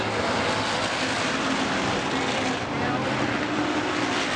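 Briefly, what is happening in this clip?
Pack of hobby stock race cars running at speed around the oval, their engines a loud, steady drone.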